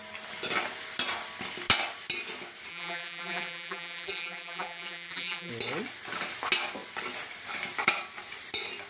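Raw blue swimming crabs frying in butter with garlic, ginger, onion and lemongrass in a wok, sizzling steadily while a spatula stirs them, with frequent scrapes and knocks of the spatula against the pan and the crab shells.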